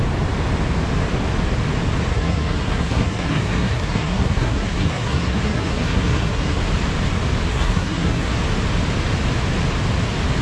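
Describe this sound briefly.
Mountain river flowing over low rapids: a steady rush of water, heaviest in its low rumble.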